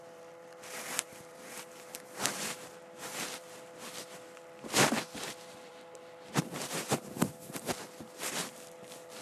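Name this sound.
handling noise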